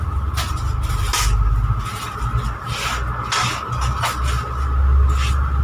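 Plastic-wrapped face mask packs rustling and clicking against a metal display rack as they are handled and hung, with two sharp clicks standing out, about one and three seconds in. A steady low hum runs underneath.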